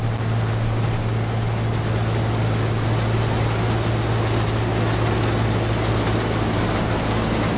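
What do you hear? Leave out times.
A 1960s John Deere 95 combine running steadily while harvesting corn.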